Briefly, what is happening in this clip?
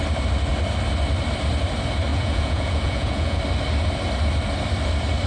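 SRT Hitachi diesel-electric locomotive 4522 running with a steady low engine rumble as it pulls an express train slowly away from the station.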